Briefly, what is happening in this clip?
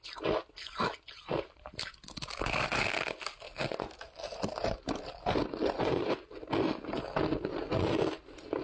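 Packed shaved ice dusted with matcha powder being bitten and chewed: a steady run of crisp, rapid crunches.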